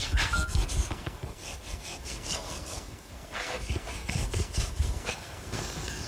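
Cleaver slicing beef tenderloin on a wooden stump chopping block: the blade knocks on the wood again and again, with a rasping draw through the meat. The strokes come in two runs, with a short pause between.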